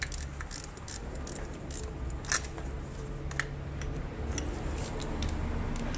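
Short metallic clicks of a hand wrench tightening the bolts of a DSG mechatronic accumulator mount, about two a second at first and then more scattered, one sharper click near the middle, over a low steady hum.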